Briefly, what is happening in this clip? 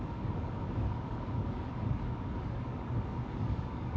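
Steady road and engine rumble inside a car's cabin at highway speed, with a faint steady whine underneath. A few brief sharp knocks come through, four in all, spread over the stretch.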